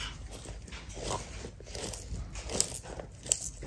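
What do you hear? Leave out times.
Sulcata tortoise biting and chewing its food: faint, irregular crunches.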